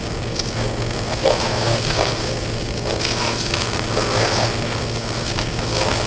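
Kayak paddle dipping into lake water, with irregular splashes and drips.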